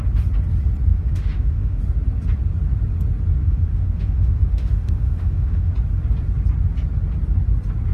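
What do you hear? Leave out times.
Steady low rumble aboard a container ship under way, with wind buffeting the microphone.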